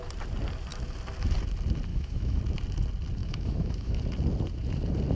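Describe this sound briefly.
Wind rumbling on the microphone of a camera riding along on a moving bicycle, with a few scattered light clicks over the steady rush.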